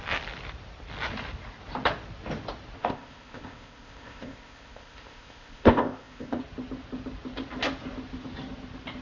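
Scattered knocks and bumps, then one loud sharp thump about five and a half seconds in, followed by a steady low hum.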